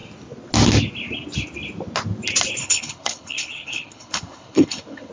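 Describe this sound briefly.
Puppies play-fighting, making high-pitched squeals and short chirping yips.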